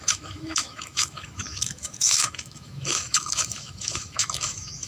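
Crisp crunching and sharp clicks of a meal of rice and fried vegetables being eaten by hand from a steel plate, close to the microphone, with a denser crunch about two seconds in.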